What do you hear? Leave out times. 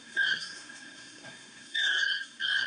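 Grey parrot whistling: five short, slightly falling whistled notes, unevenly spaced, the last two close together.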